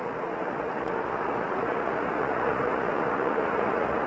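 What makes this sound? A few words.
applause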